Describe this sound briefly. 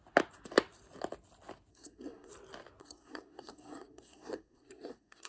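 Close-miked chewing of hard baked clay pieces.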